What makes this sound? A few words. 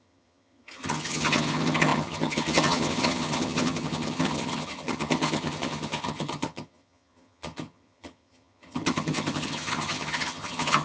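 parrot bathing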